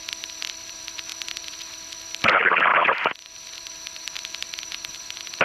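Aircraft intercom and radio audio feed: a steady electrical hum and whine with faint rapid ticking. It is broken twice, about two and a half seconds in and again near the end, by short bursts of loud radio static.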